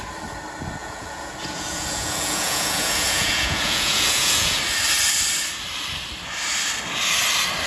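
LMS Ivatt Class 2 2-6-0 steam locomotive No. 46521 moving slowly past close by, with a steady low rumble. About two seconds in, a loud hiss of steam from the open cylinder drain cocks takes over, pulsing in bursts about once a second. A brief sharp sound comes right at the start and is the loudest moment.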